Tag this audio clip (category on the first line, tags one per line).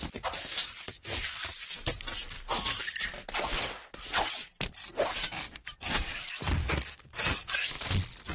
Sound effects > Human sounds and actions
assassination
blood
Dare2025-09
execution
killing
slaying
stab